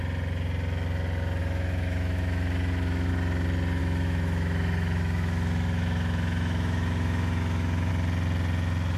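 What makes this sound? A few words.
diesel engine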